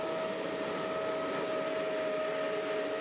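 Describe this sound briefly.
Tractor-drawn air-blast sprayer running while it blows disinfectant mist, its fan giving a steady whine over a rushing of air and engine noise.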